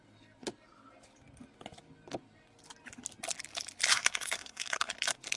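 A few light clicks, then from about halfway in, the plastic and foil wrappers of trading-card packs crinkling and tearing as a pack is torn open by hand.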